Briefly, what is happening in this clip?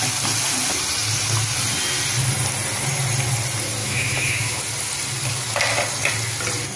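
Bitter gourd slices deep-frying in hot oil: a steady sizzle, with a few light scrapes and taps of a slotted spatula on the kadai as slices are lifted out.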